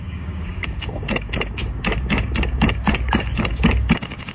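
Pestle pounding chillies, shallots, garlic and herbs in a stone mortar: regular knocks about four a second, getting quicker near the end.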